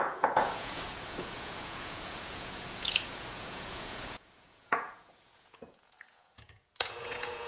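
A few light knocks and ticks of handling around glass bowls. Near the end an electric hand mixer starts and runs with a steady hum as its beaters whip the cream.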